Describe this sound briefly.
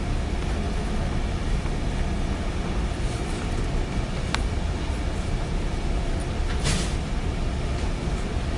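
Steady low rumble of classroom background noise.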